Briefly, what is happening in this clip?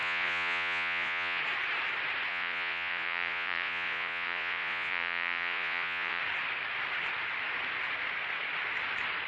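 Audience applause in a large assembly hall.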